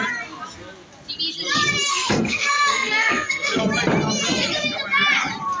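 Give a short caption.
Children's voices talking and calling out, high-pitched.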